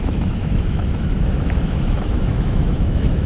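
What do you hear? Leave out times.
Wind buffeting the microphone of a camera on a mountain bike riding fast down a grassy track: a steady, loud, low rush that goes on throughout, with the tyres rumbling over the ground underneath.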